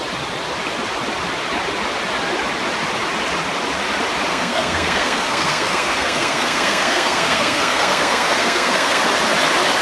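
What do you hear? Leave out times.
Fast-flowing stream rushing in whitewater, a loud steady hiss.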